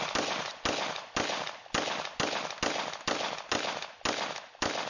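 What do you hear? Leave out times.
FNP-9 USG 9mm semi-automatic pistol fired rapidly.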